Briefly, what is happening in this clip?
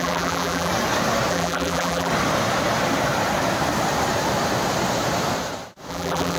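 Mountain stream flowing over rocks.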